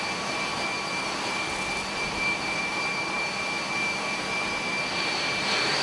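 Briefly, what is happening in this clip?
Jet aircraft engines on a carrier flight deck: a steady high turbine whine under the rush of jet exhaust.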